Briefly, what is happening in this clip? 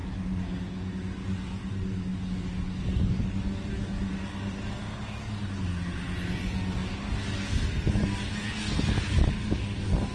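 John Deere self-propelled forage harvester and the tractor running alongside, diesel engines droning steadily as they harvest grass silage.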